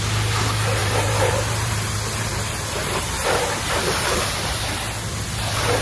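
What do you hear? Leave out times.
Coin-operated car-wash pressure washer spraying water onto a van's bodywork: a steady hiss of spray whose loudness shifts as the jet moves over the panels, over a low hum that cuts out and comes back several times.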